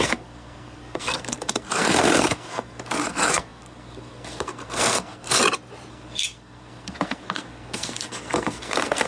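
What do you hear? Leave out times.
Scissor blades slitting the packing tape along a cardboard shipping box in several long, scraping strokes.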